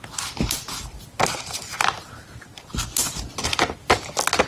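Cardstock and paper being handled: irregular short rustles and crisp crinkles, the sharpest about three seconds in.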